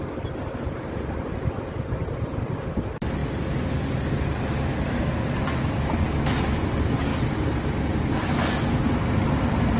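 Wind rumbling on a phone microphone over outdoor street background, with passing traffic. The sound breaks off for an instant about two and a half seconds in, then carries on a little louder.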